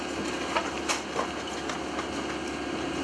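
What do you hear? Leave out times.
Tracked excavator demolishing a brick building. The engine runs steadily while its grab cracks and crushes timber and masonry.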